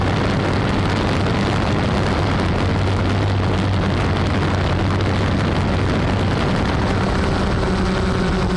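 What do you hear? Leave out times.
Multirotor drone's motors and propellers heard through its onboard camera: a loud, steady electric buzz with a low hum, over rushing noise from the propellers' airflow.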